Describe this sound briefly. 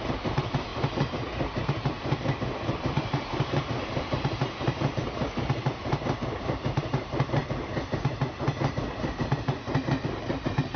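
A parcel train's vans and goods wagons rolling past at speed, their wheels clattering steadily over the rail joints with a low rumble underneath.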